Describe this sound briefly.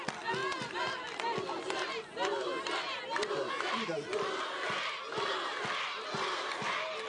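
Large crowd cheering and shouting, many voices at once.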